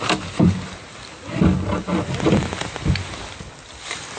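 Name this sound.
footsteps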